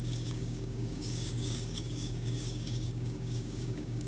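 Yarn sliding and rubbing on a wooden crochet hook as single crochet stitches are worked, a faint scratchy rustle in short irregular strokes. A steady low hum runs underneath.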